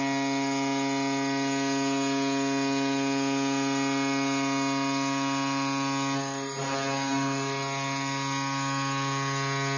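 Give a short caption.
Tampa Bay Lightning's arena goal horn sounding one long, steady, deep blast.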